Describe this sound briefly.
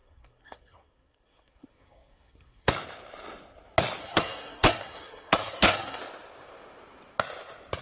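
Shotguns firing at high driven birds.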